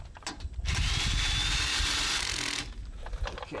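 Cordless drill with a socket in a quick chuck running for about two seconds, spinning a lug nut onto a wheel stud. A faint steady whine sits over the motor noise, and it gets louder for a moment just before it stops.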